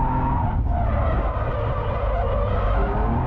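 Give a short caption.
BMW E36's M52B28 straight-six held at high revs, heard inside the cabin, with the rear tyres squealing through a drift.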